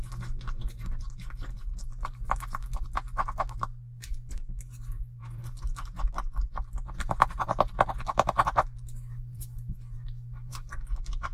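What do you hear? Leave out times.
A silicone spatula stirring and scraping a thick, wet paste of face powder and liquid in a glass bowl, with dense fine clicky, sticky scrapes that come in stirring spells.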